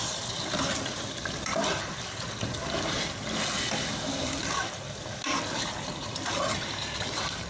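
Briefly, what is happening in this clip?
Chicken pieces frying with spice masala in ghee and butter in a steel pot, with a steady sizzle, while a metal ladle stirs them, scraping and knocking against the pot at irregular moments.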